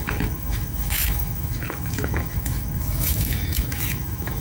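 Flat bean (sheem) pods being sliced on a bonti, a curved upright iron blade: a few faint, crisp cuts at irregular intervals as the pods are pushed through the edge.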